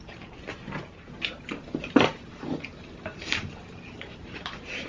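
Close-up eating sounds: crisp, crunchy bites and chewing of breaded fried pork cutlet and salad lettuce, coming as irregular crackles. The loudest crunch is about two seconds in.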